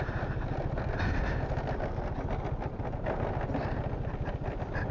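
Motor scooter riding along a rough, narrow paved path: a steady rumble of engine, tyres and wind, with a louder jolt about a second in.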